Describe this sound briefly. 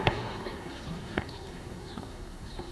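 Several sharp pops at irregular intervals.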